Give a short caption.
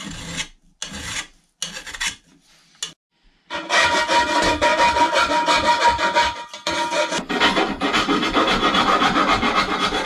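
Hand file scraping the cut end of a stainless steel pipe to deburr and chamfer the edge for welding. About five separate strokes come first.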